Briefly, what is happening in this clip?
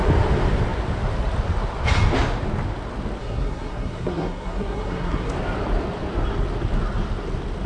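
Urban street ambience: a steady low rumble.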